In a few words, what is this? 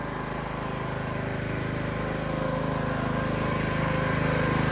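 motor vehicle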